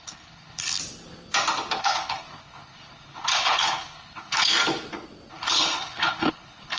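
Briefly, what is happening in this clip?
Small hand ratchet clicking in short strokes as a bolt is run in on a motorcycle frame's footrest bar mount.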